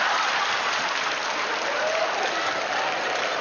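Audience applauding steadily in a hall, in response to the punchline of a stand-up joke.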